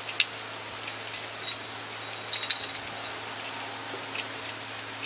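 Light metallic clicks and clinks of a hand-ratchet come-along being loosened and its hook and chain handled, with a quick run of clicks about two and a half seconds in. A steady low hum sits underneath, and a louder low rustle starts just before the end.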